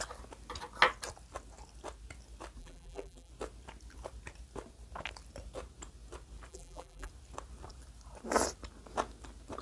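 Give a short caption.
Close-miked chewing and wet mouth clicks from eating rice cake dumpling soup.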